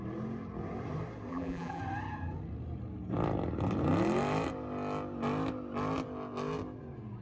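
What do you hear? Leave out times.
Dodge Charger doing donuts: engine revving hard with the rear tyres spinning and squealing.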